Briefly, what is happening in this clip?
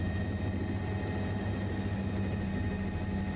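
Bell 505 Jet Ranger X helicopter hovering low and setting down, its main rotor beating over the turbine.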